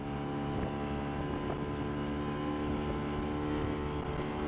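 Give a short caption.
1961 Mercury Merc 800 outboard, an inline six-cylinder two-stroke, running steadily at speed while the boat planes, with wind on the microphone.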